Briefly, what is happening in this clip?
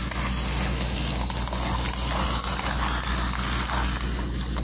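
OO gauge model train running along the track, a small tank locomotive with a Dapol-built Iron Mink van: a steady motor hum under a rushing, scraping noise of wheels on rail.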